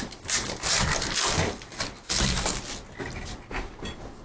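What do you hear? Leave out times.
Foil wrapper of a football trading-card pack being torn open and crinkled.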